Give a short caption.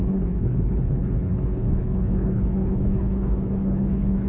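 VW Golf 7 GTI TCR's turbocharged 2.0-litre four-cylinder engine heard from inside the cabin, pulling hard at high speed, its note shifting in pitch a few times as the driver lifts and comes back on the throttle.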